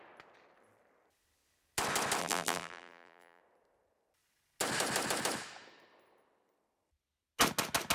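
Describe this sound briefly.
AR-15 rifle with an Armalite M-15 tunable muzzle brake firing 5.56 ammunition: four quick strings of shots, each dying away in an echo.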